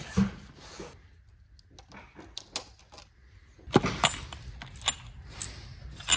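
Steel cylinder head studs and washers clinking against each other as they are handled in their parts box: about six sharp metallic clinks with a bright ring, over the last three seconds, after quieter rustling and a soft knock.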